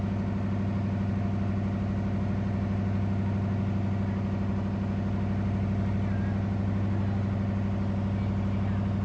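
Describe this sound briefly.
Boat engine running steadily underway, a loud, even drone that holds the same pitch throughout.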